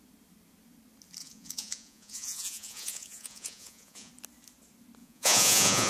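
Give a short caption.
Aprilia RS125's two-stroke single-cylinder engine idling.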